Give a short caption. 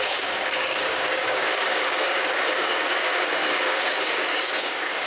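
Two motorized Hot Wheels Criss Cross Crash track sets running at once: the motor-driven power wheels whirr as they fling die-cast cars around the plastic loops, and the cars clatter along the track and clack into each other in the crash zones. The result is a rapid, continuous clatter.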